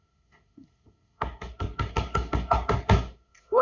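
A hand patting rapidly on a chest: a quick run of about a dozen dull knocks, roughly six a second, starting about halfway in and lasting about two seconds.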